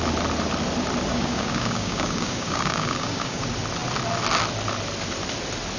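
Toyota MR2 Turbo's turbocharged four-cylinder engine running at low revs, heard inside the cabin as a steady low hum that fades slightly.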